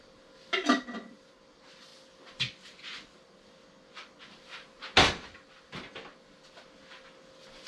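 Scattered knocks and clatters of kitchen items being handled, among them a pressure canner lid, with the loudest knock about five seconds in. A faint steady hum runs underneath.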